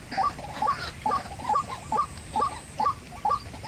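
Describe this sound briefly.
White-breasted waterhen calls.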